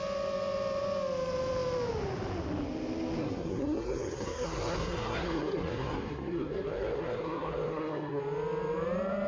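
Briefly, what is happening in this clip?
Racing quadcopter's 2204 2300Kv brushless motors and 5045 three-blade props whining as heard from the onboard camera, the pitch rising and falling with throttle.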